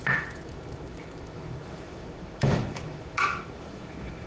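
Three sharp clacks as a plastic measuring cup knocks against a mini waffle maker while thick waffle batter is pushed into it, the second clack the loudest. Near the end a steady hiss starts as the batter sizzles on the hot plates.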